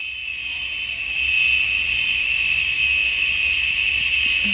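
Insects droning in the surrounding trees: a steady, unbroken high-pitched buzz that swells over the first second or so and then holds.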